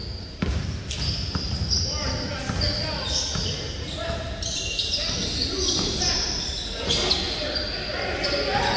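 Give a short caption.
A basketball being dribbled on a hardwood gym floor during a game, with players' voices calling out, all echoing in a large hall.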